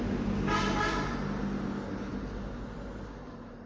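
Steady low background hum and noise, with a brief pitched tone about a second in. It fades out gradually and cuts off at the end.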